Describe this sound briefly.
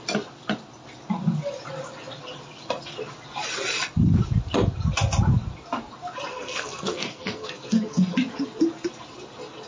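A metal spoon clinking and knocking against a plastic mixing bowl and a steel strainer as drained nata de coco is scooped in, with syrup dripping and trickling through the strainer into a steel basin.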